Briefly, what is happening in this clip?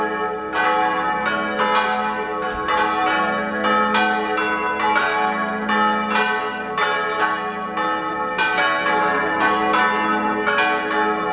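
Church bells pealing.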